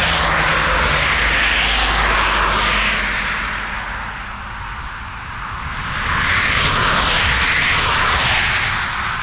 Traffic on the highwaylike E 421. Recorded in spring in the early afternoon.
Projekt - Klangraum Our - topographic field recordings, sound art objects and social ambiences
Luxembourg, 2 June 2011